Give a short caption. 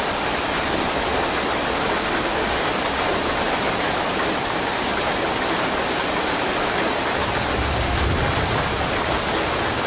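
Steady rain falling, an even hiss throughout.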